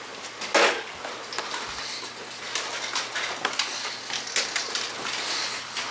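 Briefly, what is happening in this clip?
Footsteps and scuffs of someone walking over a littered floor.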